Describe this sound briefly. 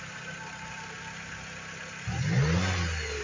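Four-cylinder engine of a high-mileage (192,376-mile) 2014 Jeep Compass starting up and settling into a steady idle.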